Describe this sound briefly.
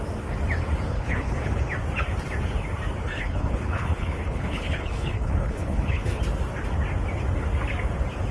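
A flock of young broiler chickens peeping, many short falling chirps overlapping one another, over a steady low rumble.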